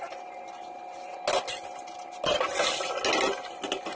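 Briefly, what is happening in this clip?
Dishes and cutlery clinking and knocking against each other in a kitchen sink as they are washed by hand.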